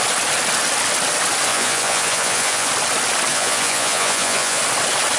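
Small stream cascading over rocks: a steady rush of splashing water.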